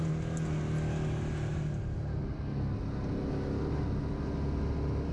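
Engine of an off-road safari ride vehicle running at a steady pitch as it drives along a paved track, with a constant rumble and rough rolling noise, heard from on board.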